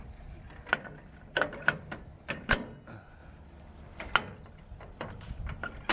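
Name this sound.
hood latch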